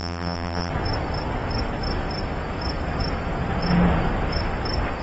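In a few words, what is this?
insects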